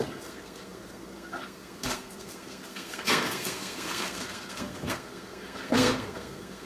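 Oven door and metal baking sheet knocking and clicking as a tray of food goes into an electric range's oven and the door is shut. A few scattered light clicks, a firmer clunk about three seconds in, and one sharp knock, the loudest, about a second before the end.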